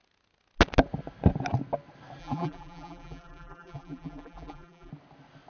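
Knocks and clattering in an empty wood-framed room. A sharp knock comes about half a second in, then a quick run of louder knocks over the next second, a few more shortly after, and lighter scattered knocks and rustling.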